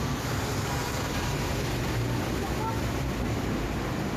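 Steady low rumble of street traffic, with indistinct voices in the background.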